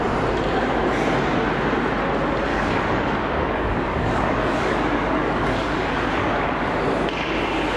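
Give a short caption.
Hockey skate blades scraping and carving the ice in repeated strides, over a steady loud rink noise, with muffled voices.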